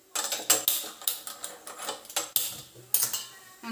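A gas stove burner being lit, with a run of sharp irregular clicks, and a steel saucepan of water clinking as it is handled and set over the flame.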